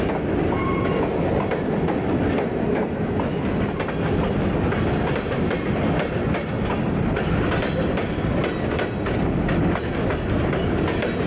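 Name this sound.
freight train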